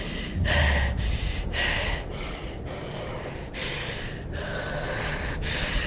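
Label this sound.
breathing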